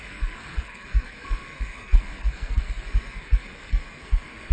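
A toddler's footsteps, carried as dull low thumps through a GoPro worn on her body, about three a second and slightly uneven, over a steady background hiss.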